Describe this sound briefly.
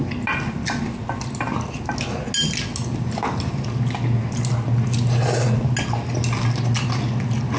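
Two people eating: chewing and biting, with chopsticks and spoons clicking against stainless-steel bowls and ceramic dishes at irregular moments.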